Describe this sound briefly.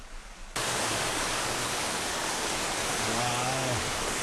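Steady, loud rushing of a mountain brook's cascades.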